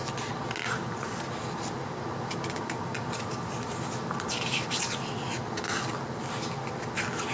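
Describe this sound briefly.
Pages of a glossy album photobook being turned by hand.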